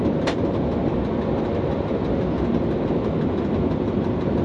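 Electric commuter train running along the line, heard from inside the driver's cab: a steady rumble of wheels on the rails, with two sharp clicks in the first half second.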